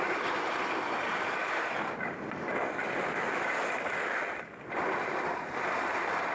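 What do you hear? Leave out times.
Skis scraping and carving on firm, hard-packed snow, swelling and easing with each turn, mixed with wind rushing over a helmet-mounted microphone.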